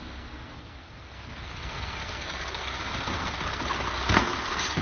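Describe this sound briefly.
Peterbilt side-loader garbage truck running its engine and hydraulics as its Autoreach automated arm lifts a cart, dumps it and sets it back down.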